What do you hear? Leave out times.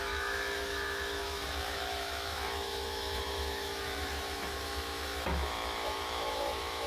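Corded electric dog clippers running steadily as they shave a Yorkshire terrier's coat, a constant motor hum. A few short clicks break in.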